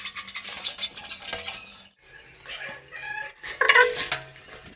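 Light scratching and small clinks of marking work on the floor tiles around the base of a ceramic toilet and of handling the toilet, with a short pitched squeak about four seconds in.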